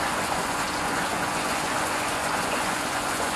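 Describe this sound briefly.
Small garden fountain's water splashing and trickling steadily into its basin, a close, even patter like light rain, with a faint steady hum underneath.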